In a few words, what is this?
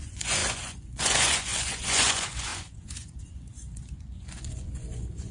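leaves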